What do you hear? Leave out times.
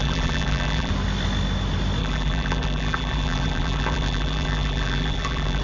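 A large engine runs steadily with a low hum and a high, thin whine, with a few sharp knocks along the way.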